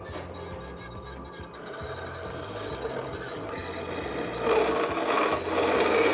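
JET vertical bandsaw cutting a metal tube to length, the blade rasping through the metal. The cut gets suddenly louder about four and a half seconds in.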